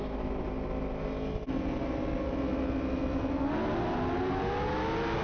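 Yamaha R1M's crossplane inline-four engine running at speed, heard from on board under wind rush. It holds a steady note, breaks off briefly about one and a half seconds in, then climbs steadily in pitch from about three and a half seconds in as the bike accelerates.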